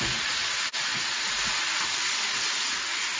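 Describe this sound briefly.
Bitter melon and fried fish cake sizzling in a hot frying pan while being stirred with chopsticks.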